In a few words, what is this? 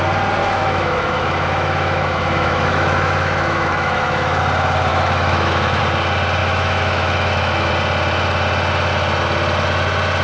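generator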